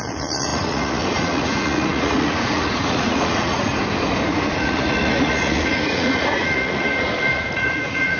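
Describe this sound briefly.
Intermodal freight cars carrying truck trailers rolling past on the rails, a steady rumble and rattle of wheels.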